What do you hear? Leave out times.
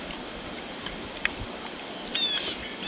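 High bird calls, each a quick run of falling chirps.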